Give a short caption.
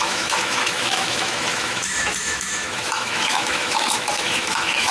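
Meat frying in a pan with a steady sizzle while a spoon stirs it, scraping and knocking against the pan many times.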